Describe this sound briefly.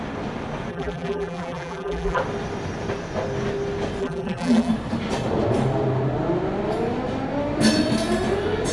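Farakka Express coaches rolling out of Lucknow station, heard from an open coach door: a steady rumble of wheels on rail with sharp clacks as they cross joints and points.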